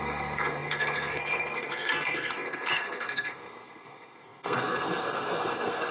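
KitchenAid stand mixer running with its dough hook kneading a soft dough in the steel bowl, with clinking and rattling through the first half. The sound drops away about three and a half seconds in and comes back abruptly under a second later.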